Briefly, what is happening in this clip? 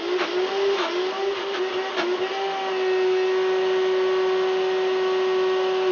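Vitamix A3500 blender motor running on its highest speed through frozen strawberry sorbet in a 48 oz stainless steel container. While the tamper works the thick frozen mix.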